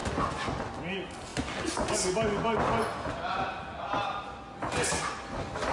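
Boxing gloves landing in sparring: a few sharp smacks, the loudest about three seconds in, with voices in the background.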